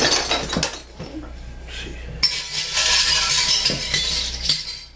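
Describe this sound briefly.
Metal beer bottle caps dropped by the handful through the hole in the top of a glass-fronted wooden shadow box, clinking and rattling as they tumble onto the pile inside.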